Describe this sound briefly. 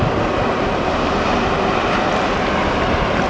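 Steady low drone of the cruise ferry Silja Serenade passing close by, its engines and hull noise, mixed with wind on the microphone.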